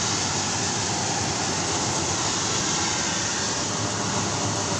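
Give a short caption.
FMWORLD rice combine harvester running as it harvests: a steady, loud drone of engine and threshing machinery with a low hum underneath.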